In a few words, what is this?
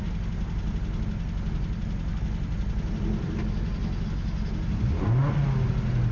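car engine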